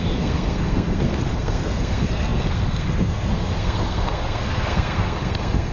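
Steady low wind rumble buffeting the microphone of a bike-mounted action camera while a mountain bike rides along a dirt road.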